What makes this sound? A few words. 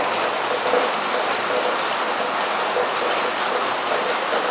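frying food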